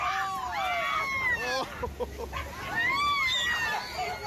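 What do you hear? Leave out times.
Riders on a river rapids raft shrieking and laughing over churning, sloshing whitewater.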